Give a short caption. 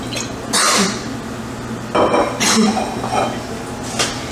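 A woman coughing after a swig straight from a bottle of liquor.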